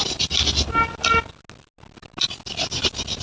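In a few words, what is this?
eating by hand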